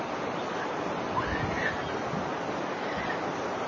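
Steady rushing noise of wind on the microphone, with low gusts. A few faint short high chirps come through about one and a half seconds in.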